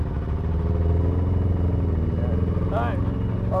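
Honda CBR125R's single-cylinder four-stroke engine idling steadily.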